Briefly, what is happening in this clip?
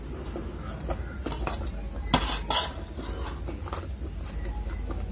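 Steel spoon scraping and clinking against a stainless steel plate while scooping up macaroni.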